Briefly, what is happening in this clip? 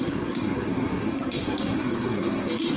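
A microneedle RF treatment machine running.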